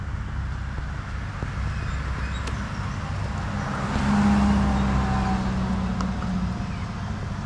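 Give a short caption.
Suburban street traffic: a steady low rumble of cars.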